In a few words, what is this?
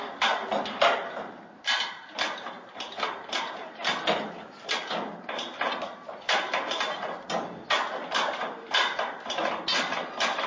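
jack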